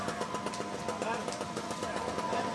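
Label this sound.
siren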